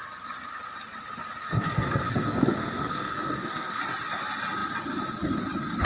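Backhoe loader's diesel engine running, getting much louder about two seconds in as it lifts its front bucket loaded with oil palm fruit bunches. Just before the end there is a loud crash as the bunches tip into a steel bin.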